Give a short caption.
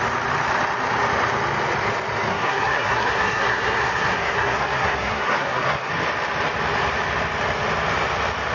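Heavy diesel engines of a wheel loader and a dump truck running steadily, mixed with passing street traffic.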